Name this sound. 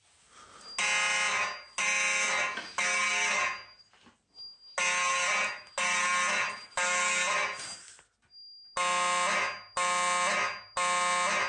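fire alarm horn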